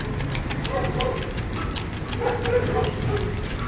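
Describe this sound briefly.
Dog gnawing a knotted rawhide bone: faint, irregular clicks of teeth on the chew.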